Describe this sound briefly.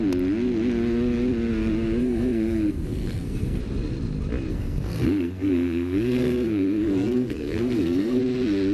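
Onboard sound of a motocross bike's engine racing round a dirt track, the pitch rising and falling over and over as the rider works the throttle through the gears. Occasional sharp knocks and clatter cut in.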